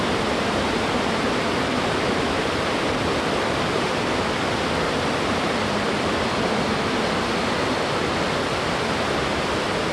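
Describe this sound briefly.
Steady rushing of a mountain stream.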